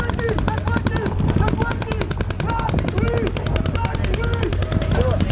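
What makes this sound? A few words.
paintball marker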